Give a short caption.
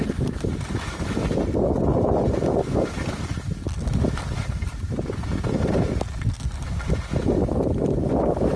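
Skis turning down a piste of fresh snow.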